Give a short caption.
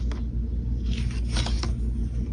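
Paper rustling and crinkling as a folded instruction booklet is handled and opened.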